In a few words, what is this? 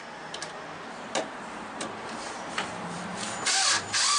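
impact driver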